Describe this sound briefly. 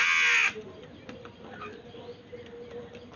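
House crows cawing.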